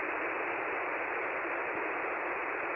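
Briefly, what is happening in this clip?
Steady hiss of band noise (static) from a ham radio receiver tuned to 40-metre single sideband, with no voice on the signal. The hiss is cut off above the voice range by the receiver's sideband filter, so it sounds narrow and telephone-like.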